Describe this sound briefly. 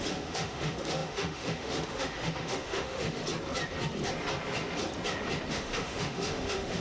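Steam locomotive hauling a passenger train away under power, its exhaust chuffing in quick, even beats.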